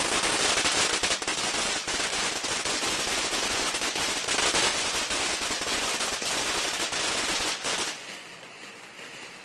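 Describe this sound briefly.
Pink Diamonds ground fountain firework crackling rapidly and loudly.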